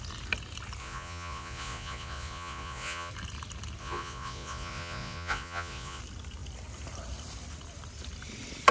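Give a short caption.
Intex sand filter pump running with a steady hum that grows louder.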